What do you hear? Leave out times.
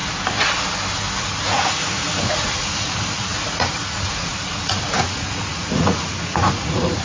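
Metal spoon scraping and knocking against a frying pan as chunks of chicken and bottle gourd are stirred, over a steady sizzle.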